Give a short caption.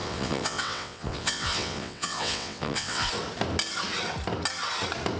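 A metal spatula scraping and knocking against a wok while beef and potatoes are stir-fried in sizzling oil.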